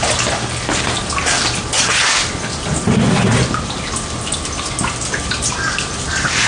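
Bacon fat sizzling and crackling as the bacon bowls cook on a muffin pan in an electric smoker, with irregular small pops and one sharper crack about two seconds in.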